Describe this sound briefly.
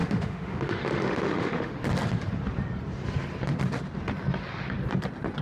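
Aerial fireworks shells bursting in a loud, continuous volley, many sharp bangs following each other in quick succession.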